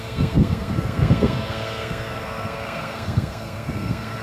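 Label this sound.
wind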